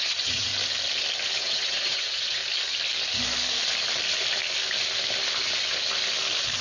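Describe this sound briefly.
Tofu and tempeh deep-frying in hot oil in a steel wok: a steady, loud sizzle.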